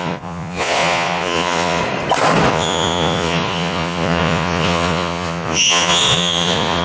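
Badminton rally: rackets striking the shuttlecock every second or so, with two sharp squeaks of court shoes on the wooden floor, about three seconds in and near the end, all echoing in a large sports hall.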